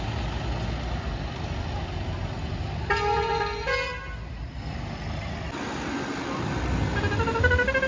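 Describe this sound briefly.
Tractor engines running steadily amid traffic.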